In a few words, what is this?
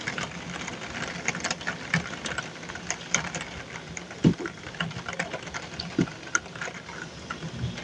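rain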